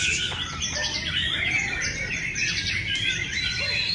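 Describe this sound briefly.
Several caged white-rumped shamas (murai batu) singing at once in competition: a dense, unbroken tangle of overlapping whistles, trills and rapid chirps, with a low steady rumble underneath.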